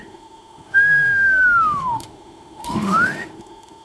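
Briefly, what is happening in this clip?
A man whistling through pursed lips in a wolf whistle: a rising glide, a pause.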